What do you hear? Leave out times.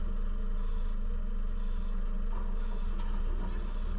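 Diesel engine of a Merlo telehandler running with a steady low rumble as it lifts panel packs off the trailer.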